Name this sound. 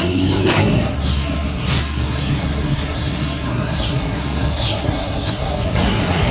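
hydraulic jack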